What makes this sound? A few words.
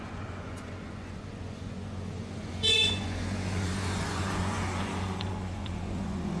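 vehicle horn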